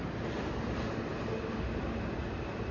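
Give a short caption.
NYC Subway R160A-1 train running on the rails: a steady, even rumble of wheels and running gear.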